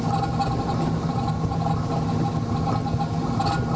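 Steady mechanical running noise from a car on a test rig: an even low hum with a fainter mid-pitched whine above it.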